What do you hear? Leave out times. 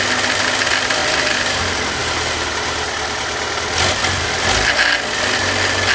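Kawasaki ZR-7S's air-cooled inline-four engine (Zephyr 750 type) idling steadily, with a light katakata rattle like a loose part from low on the engine. The rattle comes from the generator, where one of its three mounting bolts has lost its head.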